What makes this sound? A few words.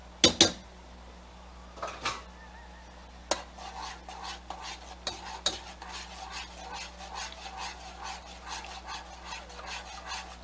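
spoon stirring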